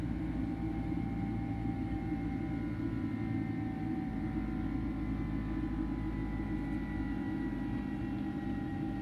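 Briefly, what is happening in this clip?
Steady jet-engine noise inside the cabin of a Boeing 767-300ER climbing after takeoff, heard from a seat beside the wing.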